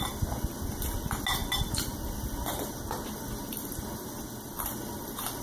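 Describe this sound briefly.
Chopsticks clicking and scraping against a ceramic bowl as noodles are stirred and picked up, with a scatter of sharp clinks at irregular intervals.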